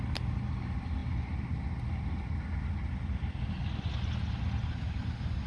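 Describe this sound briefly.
Steady low drone of diesel engines from the tractor, grain cart and semi grain truck working the field.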